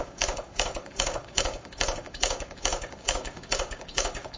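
Motorcycle front brake lever being pumped rapidly by hand, a steady run of sharp clicks several times a second. This is the lever pushing the freshly refitted caliper's pistons out until the pads bed against the rotor and pressure builds.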